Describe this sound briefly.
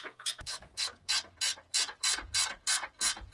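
Hand ratchet wrench turning bolts.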